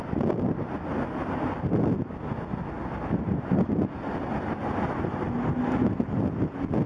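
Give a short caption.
Wind buffeting the microphone of a cyclist's camera while riding in town traffic, with car engines mixed in; the rushing noise rises and falls unevenly throughout.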